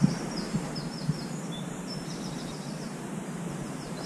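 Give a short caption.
Small birds singing and chirping in the background over faint outdoor noise. A soft low rustle.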